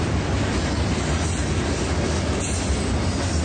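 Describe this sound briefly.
Double-stack intermodal freight train rolling past: a steady rumble and clatter of steel wheels on the rails under the loaded container well cars, with thin high wheel squeals coming and going.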